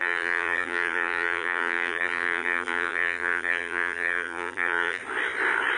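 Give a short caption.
A dense chorus of many Indian bullfrogs calling together in a flooded field: loud calls overlapping without a break. These are breeding males, bright yellow in the monsoon mating season.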